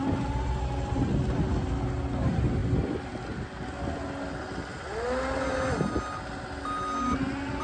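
Cat 279D3 compact track loader's diesel engine running as the machine drives and turns, with a whine that rises and falls in pitch as it moves. Near the end its reversing alarm beeps about once a second.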